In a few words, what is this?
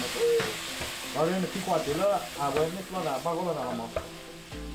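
frying food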